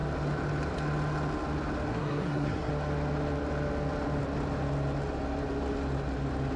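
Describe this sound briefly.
INEX Legends race car's engine running hard at racing speed, heard from inside the car's cockpit, its pitch holding fairly steady with small rises and dips.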